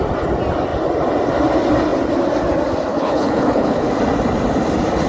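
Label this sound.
jet airliner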